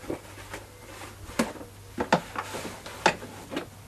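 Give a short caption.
Microfiber cloth wiping and rubbing over the hard plastic of an electric lawn mower's grass box, with scattered light knocks and taps of the plastic being handled.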